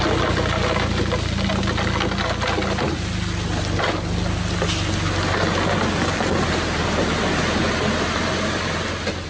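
Komatsu D20P crawler bulldozer's diesel engine running steadily under load, with crunching and clattering of stone and tracks as it pushes rock. The sound eases off a little near the end.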